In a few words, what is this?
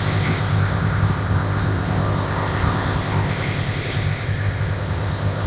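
freight train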